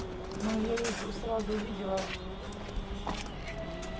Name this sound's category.
Soundscapes > Urban